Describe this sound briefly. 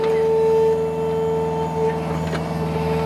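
Excavator's diesel engine running steadily while its bucket digs in a deep hole.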